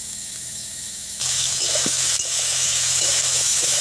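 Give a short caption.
Mutton pieces sizzling as they fry in a metal wok, with the scrape and clink of a metal spatula stirring them.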